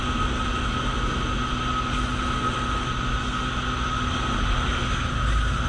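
Steady drone of a small single-engine propeller plane in flight, heard from inside the cabin, with wind rushing in through the open jump door.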